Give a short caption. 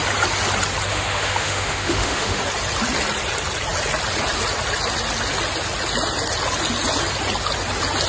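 Fast-flowing floodwater of a swollen river rushing steadily past the bank.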